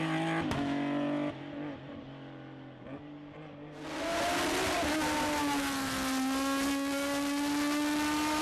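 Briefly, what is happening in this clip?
Classic racing car engines running hard under full throttle up a hillclimb, the pitch rising and dropping as they pull through the gears. Several different cars are heard in turn, the sound changing abruptly between them several times.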